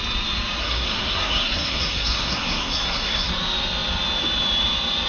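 Syma X500 quadcopter drone flying overhead, its propellers giving a steady high-pitched whine, with wind rumble on the microphone. About one and a half seconds in, a bird gives a quick run of about eight short chirps.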